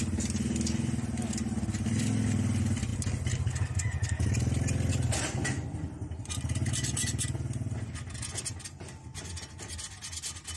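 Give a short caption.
A flat blade scraping particles off the CRT picture tube around the anode cap in rapid strokes, cleaning away the dirt that let the high voltage arc.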